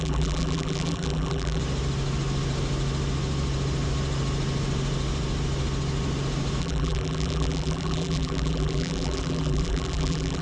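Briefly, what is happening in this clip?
Helicopter's rotor and turbine engine running steadily, a loud, even drone with a strong low hum that does not change.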